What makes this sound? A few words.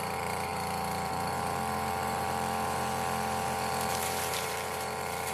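brush cutter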